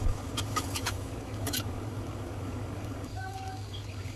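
Potato pieces frying in hot oil in an aluminium pan: a low sizzle, with a cluster of sharp pops and clicks in the first two seconds as the pieces go into the oil.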